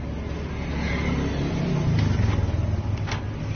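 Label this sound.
vehicle engine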